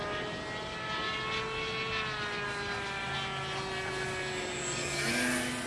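Distant drone of an RC model airplane's NGH 9cc two-stroke gasoline engine, throttled back on a landing approach, its pitch sinking slowly and steadily. A short rush of noise comes about five seconds in.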